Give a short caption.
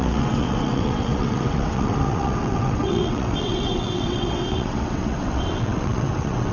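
Diesel engine of a Sany SY215C crawler excavator running steadily as the machine tracks and turns on dirt, mixed with road traffic.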